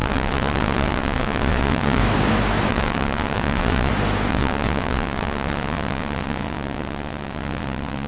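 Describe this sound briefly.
450-size radio-controlled aircraft's electric motor drive and propellers running in flight, heard through the onboard camera's microphone with heavy wind rush.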